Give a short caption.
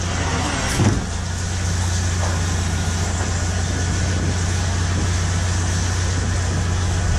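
Steady running of a shrimp trawler's engine and deck machinery.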